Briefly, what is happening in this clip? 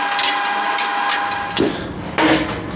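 Wrench working 17 mm bolts on a steel frame.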